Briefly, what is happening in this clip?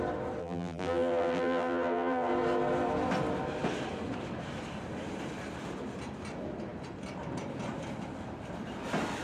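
Norfolk Southern freight locomotive's air horn sounding four blasts.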